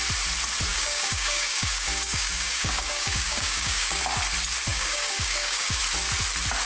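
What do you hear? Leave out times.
Pork ribs sizzling in hot oil in a pan, a steady hiss with frequent small crackles and pops, as the ribs are turned over with metal tongs to brown the other side.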